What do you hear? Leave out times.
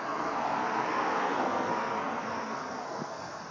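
A vehicle passing by.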